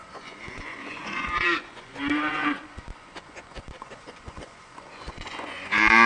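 Farm animal calls: two short calls about one and a half and two and a half seconds in, then a louder call about a second long near the end.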